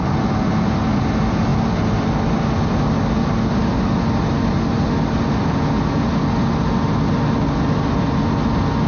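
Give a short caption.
Sport motorcycle engines running flat out in top gear at well over 300 km/h, under heavy wind roar. The engine note climbs slowly as speed builds.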